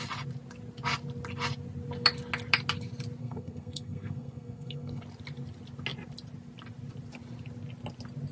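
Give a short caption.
Close-up eating sounds from cheesy tteokbokki: chewing, and several short slurps from a ceramic bowl, with small clicks of wooden chopsticks against the bowl. A steady low hum runs underneath.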